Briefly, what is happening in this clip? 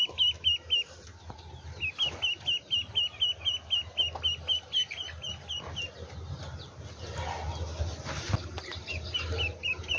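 Duckling peeping.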